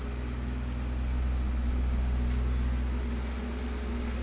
Gangshan Rd., Beitou Dist. - Construction
Fill pavement engineering, Binaural recordings, Sony PCM D50 + Soundman OKM II
Taipei City, Taiwan